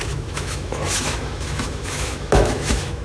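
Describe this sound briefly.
Disposable absorbent underpads rustling and crinkling as they are pulled out, unfolded and spread in a cardboard box.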